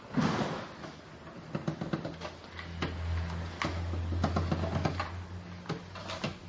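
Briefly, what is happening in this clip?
Small parts and screws handled on a copier fuser unit's casing during disassembly: a run of light clicks and knocks.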